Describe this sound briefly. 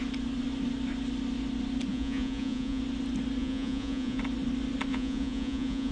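A steady low hum with a faint rumble beneath it, and a few faint, sharp clicks scattered through it as a small tool picks at the CPU fan connector on a mini PC's motherboard.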